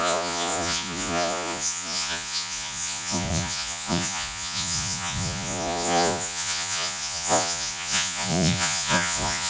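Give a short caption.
Sliced onion rings sizzling and crackling in hot oil in a frying pan, just put in to fry to golden brown.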